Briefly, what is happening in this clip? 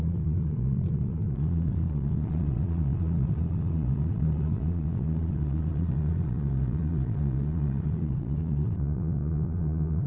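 Cabin noise of a Boeing 737-800 climbing out just after takeoff: the steady, loud, low rumble of its CFM56-7B engines and rushing air, heard inside the cabin.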